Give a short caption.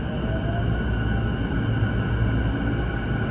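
Running noise inside a JR E233-7000 series electric train.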